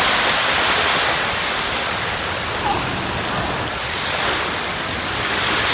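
Ocean waves breaking and washing on the shore: a steady rush of surf that eases through the middle and swells again near the end.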